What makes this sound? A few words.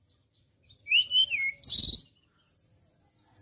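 flycatcher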